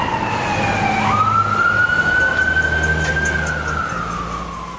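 Fire truck siren on wail. The tone slides down, snaps back up about a second in, climbs slowly, then falls again. A low rumble runs underneath, and the sound fades out near the end.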